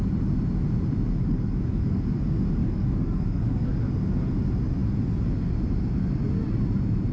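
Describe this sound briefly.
Boeing 767-300ER cabin noise heard from a seat over the wing: a steady low roar of the jet engines and airflow on the descent to landing, unchanging throughout.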